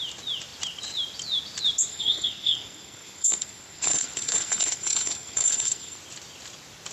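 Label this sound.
bird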